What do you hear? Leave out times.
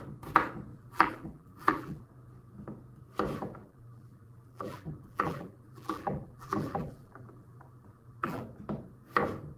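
Kitchen knife chopping food on a wooden cutting board.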